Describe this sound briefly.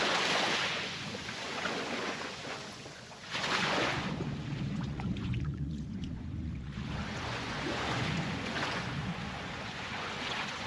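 Ocean surf washing in long swells and fades, with wind buffeting the microphone.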